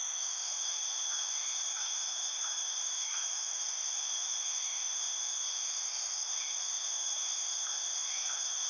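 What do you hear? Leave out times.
Crickets chirping in a dense, steady chorus: a continuous high-pitched trill with faint scattered ticks beneath it.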